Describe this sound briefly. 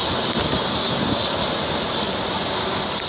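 Steady rush of wind and tyre noise from a bicycle rolling along a paved trail, heard from a smartphone on the handlebars, with scattered sharp clicks.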